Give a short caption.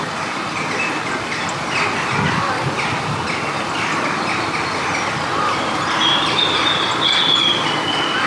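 A flock of birds calling, many short honking calls overlapping.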